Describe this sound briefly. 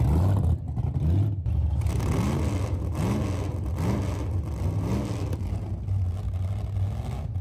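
Hot-rodded V8 drag-car engines idling and being revved in short cut-together clips, with people talking over them.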